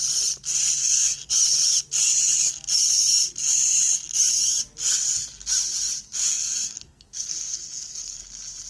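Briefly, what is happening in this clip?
Small RC steering servo whirring in short repeated bursts as it swings a scale-model bus's front wheels back and forth.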